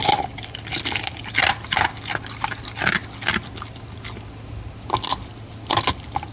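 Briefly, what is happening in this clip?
Pit bull chewing on a big beef bone: irregular crunches and cracks of teeth on bone.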